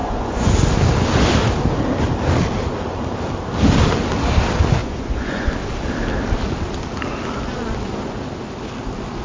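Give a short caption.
A honey bee colony buzzing steadily from an opened hive whose frames are being lifted out, the bees disturbed by an inspection late on a cold, poor-weather evening.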